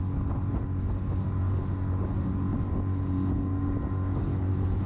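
Outboard motor of a small aluminium fishing boat running steadily at speed, a constant engine hum under the rush of water along the hull and wind on the microphone.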